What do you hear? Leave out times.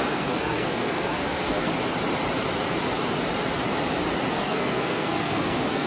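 A waterfall crashing into a pool, a steady, unbroken rush of water.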